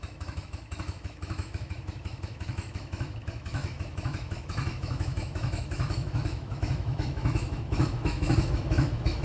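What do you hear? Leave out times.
Motorcycle V-twin engine of a 1991 Harley-Davidson Electra Glide Classic, the 1340 cc Evolution, running at idle.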